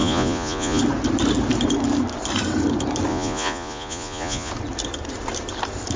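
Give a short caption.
A bunch of keys jangling with the walker's steps: many small, irregular metallic chinks.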